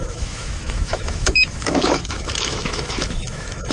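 Boots crunching over loose river gravel and dry grass, with clothing rustle, in uneven steps. A sharp click about one and a half seconds in carries a brief high beep.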